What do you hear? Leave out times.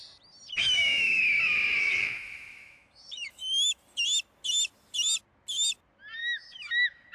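Eagles calling: rapid runs of high, chattering chirps alternate with several long, harsh screeches, with short pauses between calls.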